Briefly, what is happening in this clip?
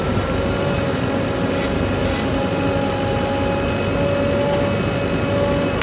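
Tractor diesel engines running steadily, with a few faint clicks.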